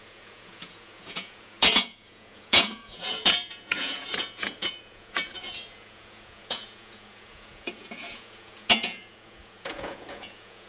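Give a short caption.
Clanks and scrapes of a stainless steel mixer bowl and its mixing paddle being handled with the motor off. Scattered sharp metal knocks.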